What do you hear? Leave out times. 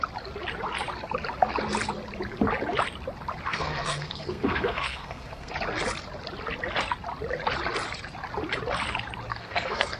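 Kayak paddling.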